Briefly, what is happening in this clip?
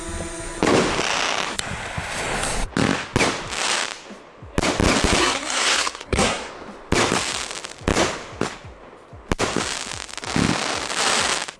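A consumer firework battery (cake) firing: a rapid string of shots and bursts heard in choppy, cut-up segments.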